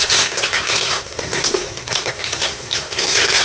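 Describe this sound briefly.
Clear plastic packaging crinkling and crackling as it is handled and opened by hand: a dense run of rapid clicks and crackles.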